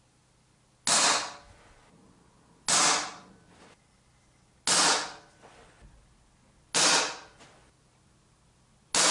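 Pre-charged pneumatic air pistol (SMK Victory PP700W) firing five shots about two seconds apart, each a sharp crack that dies away within about half a second.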